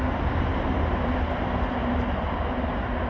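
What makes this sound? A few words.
vehicle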